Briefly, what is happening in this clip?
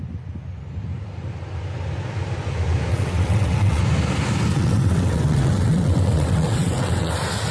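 Boeing 737-800's CFM56 jet engines running at high power as the airliner rolls fast along the runway.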